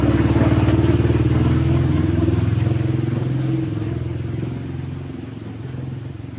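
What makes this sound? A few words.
vehicle engine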